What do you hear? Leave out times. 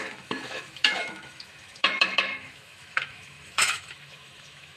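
Garlic, cumin and green chillies sizzling in hot oil in a steel kadhai, stirred with a metal spoon that scrapes and clinks against the pan.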